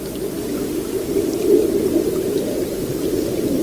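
Shallow seasonal stream flowing over matted grass, a steady, low, even rush of moving water.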